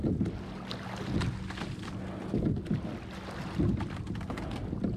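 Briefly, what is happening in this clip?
Rowing boat under way on oars.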